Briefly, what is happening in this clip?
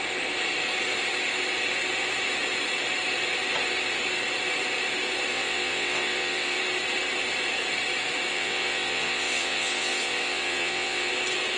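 Scratch-start DC TIG arc running steadily as the torch remelts a weld bead without filler wire: an even hiss with steady humming tones.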